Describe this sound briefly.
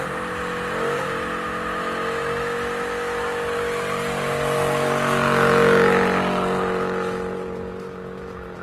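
Dodge Challenger's engine revving hard through a burnout.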